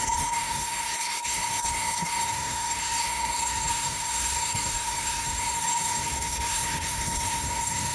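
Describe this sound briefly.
Electric ducted fan of a small RC model plane running at steady throttle: a constant high whine over rushing air.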